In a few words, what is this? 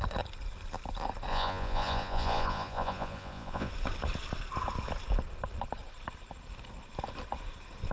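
kayak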